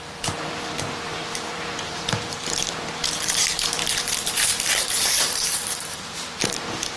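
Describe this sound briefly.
Foil wrapper of a Bowman Jumbo baseball card pack being torn open and crinkled.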